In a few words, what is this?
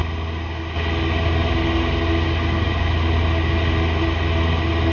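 aircraft engine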